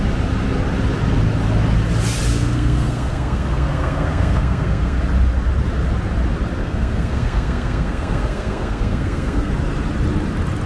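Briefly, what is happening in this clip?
Steady city street traffic, a continuous low rumble of engines and tyres.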